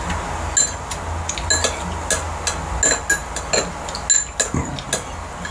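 Metal spoon and fork clinking and scraping against a ceramic bowl and plate while eating: a run of sharp, irregular clinks that starts about half a second in.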